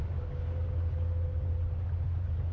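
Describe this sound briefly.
Pontoon boat's motor running steadily underway: a continuous low rumble, with a faint higher tone coming and going.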